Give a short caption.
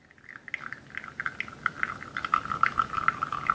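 Espresso running from a bottomless portafilter on a La Marzocco Linea Mini into a ceramic cup, a fine crackling, trickling patter.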